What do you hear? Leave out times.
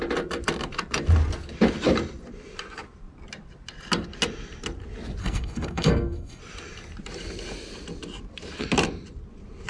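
Hands and a screwdriver working on wiring inside an HVAC unit's sheet-metal cabinet: scattered clicks, knocks and thunks with handling rustle.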